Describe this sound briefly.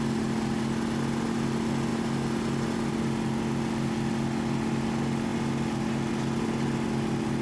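An engine running steadily at a constant speed, a low even drone with no change in pitch.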